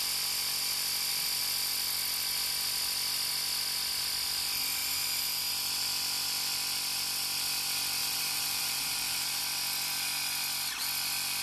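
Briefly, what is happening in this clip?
Workzone Titanium 20V cordless air compressor running steadily while inflating a car tyre through the valve stem, a continuous motor-and-pump drone with a high whine.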